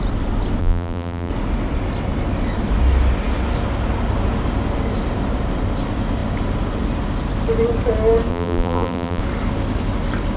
Unnamed Road, Ottmarsheim, Frankreich - Nach der Beladung mit Kies
Kurz nach der Beladung mit Kies. Rheinfrachter / Vogelstimmen
Ottmarsheim, France, 6 May 2019